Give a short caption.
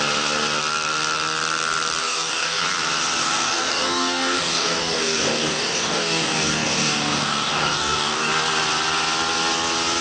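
Bajaj Pulsar 200 NS single-cylinder four-stroke engine at racing revs, heard from onboard, its pitch climbing through the gears and dropping sharply on shifts and braking for corners, with a steady rush of wind noise.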